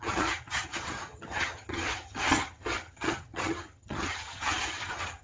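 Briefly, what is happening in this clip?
Hands rubbing and smoothing wet plaster over a large plaster dome mould.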